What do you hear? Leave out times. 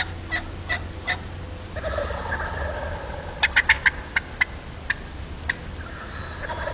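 Wild turkeys calling.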